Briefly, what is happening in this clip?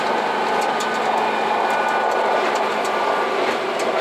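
JR Shikoku 2000-series diesel tilting express railcar heard from the cab, slowing for a station stop. Its running noise carries several whining tones that fall steadily in pitch as it slows.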